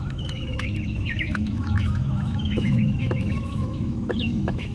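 Small birds chirping and trilling over and over, mixed with scattered light clicks of a screwdriver working a screw out of a plastic-bodied contactor, over a steady low hum.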